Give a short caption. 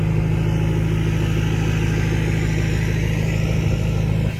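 2017 Ford 6.7 L Power Stroke V8 turbodiesel with a compound turbo setup (BorgWarner S475 over the stock turbo), heard at the tailpipe.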